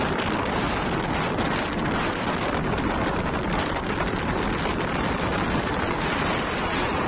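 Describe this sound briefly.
Steady rush of wind and road noise from a fast-moving vehicle, with truck engines running under it.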